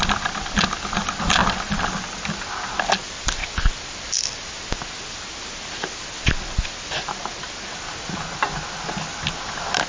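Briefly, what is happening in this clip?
Mountain bike riding over loose rocky ground: tyres crunching on stones and the bike rattling, with sharp knocks over bumps.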